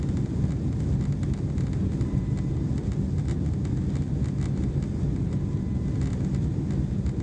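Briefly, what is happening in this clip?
Steady loud rumble of engine and airflow noise inside a Boeing 777-200ER's passenger cabin in flight, heavy in the low end.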